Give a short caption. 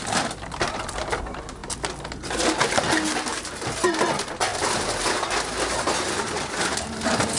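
Scrap iron and old metal cans clanking and clattering as they are shoved and stacked in the back of a van, in irregular knocks. A bird coos now and then.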